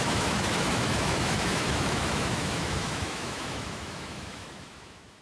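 Flooded river surging out below a dam's open gates: a steady rush of churning whitewater. About one and a half seconds in it begins to fade, dying away to silence by the end.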